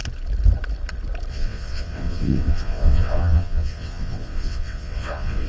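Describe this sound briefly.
Muffled underwater sound picked up by a camera held below the surface.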